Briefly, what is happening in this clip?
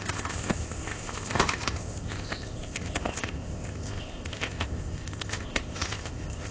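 Blocks of dyed gym chalk being crushed, giving scattered crisp cracks and crumbles.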